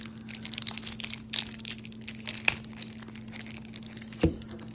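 Plastic shrink wrap on a deck of playing cards crackling and tearing as fingers pick it open, with a dense run of crackles in the first few seconds, then a single knock near the end.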